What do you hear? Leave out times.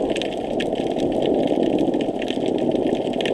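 Underwater noise picked up by a hydrophone.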